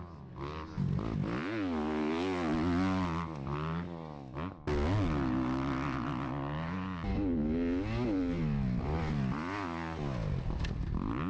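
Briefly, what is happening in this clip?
Dirt bike engine revving hard, the pitch climbing and falling over and over with throttle and gear changes, with a few brief dips where it drops off.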